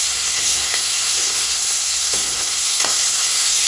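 Chicken pieces with onions sizzling in hot ghee and oil in a pressure cooker, stirred with a perforated metal ladle that scrapes and knocks against the pot about once a second over a steady frying hiss.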